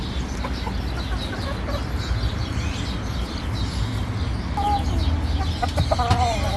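Chickens clucking in their pens, with a louder wavering call near the end, over a steady low rumble.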